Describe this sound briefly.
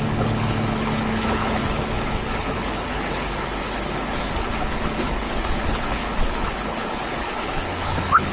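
A motor running, its pitch shifting now and then, under a loud, uneven rushing noise.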